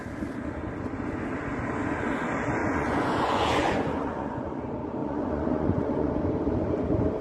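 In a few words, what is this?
car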